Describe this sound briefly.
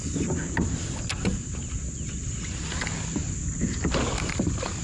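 Steady high buzz of insects over a low rumble, with scattered small knocks and clicks from fishing gear and the kayak.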